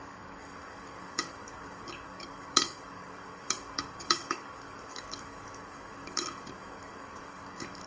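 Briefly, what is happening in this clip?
Popcorn popping in a covered frying pan with a glass lid.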